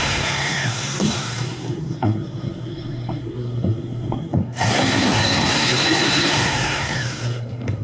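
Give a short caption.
Cordless electric screwdriver backing out the screws of a Bluetooth speaker's control-panel faceplate.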